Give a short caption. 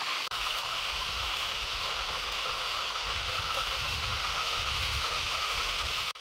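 Whole chicken deep-frying in a wok of hot oil.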